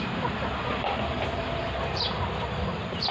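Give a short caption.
Rural countryside ambience.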